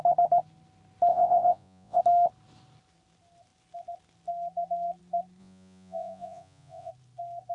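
Morse code (CW) beeping from a QCX Mini transceiver through a small speaker: one steady tone keyed on and off in dots and dashes. For the first couple of seconds it is loud, the operator's own sidetone as she sends with a paddle. From about three and a half seconds in, the keying is fainter: the other station's reply coming in.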